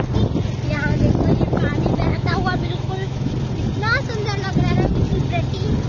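Motorcycle engine running at a steady speed while riding, with wind buffeting the microphone.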